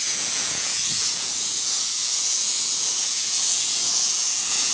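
Compressed-air paint spray gun with a gravity-feed cup hissing steadily as it sprays paint onto a steel radiator support.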